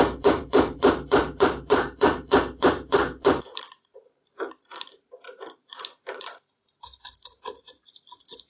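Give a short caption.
Workshop handling sounds at an open gearbox.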